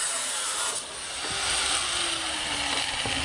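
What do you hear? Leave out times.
Angle grinder with an abrasive cutoff wheel cutting through the galvanized steel wire ends of a hog wire fence panel.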